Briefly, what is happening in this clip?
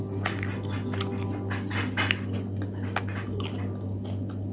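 Close-up chewing and crunching of breaded crispy fried shrimp: many short, irregular crunches with wet chewing, over a steady low hum.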